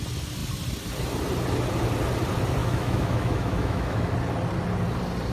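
Water jets of an automatic car wash spraying the car, heard from inside the cabin: a dense rushing hiss that swells about half a second in, over a steady low hum.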